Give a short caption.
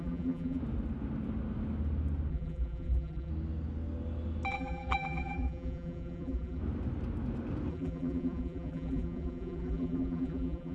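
Steady engine and tyre rumble of a moving car, heard from inside the cabin.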